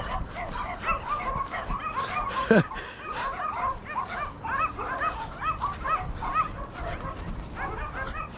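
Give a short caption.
Several dogs barking and yipping over one another, a dense run of short barks that goes on without a break.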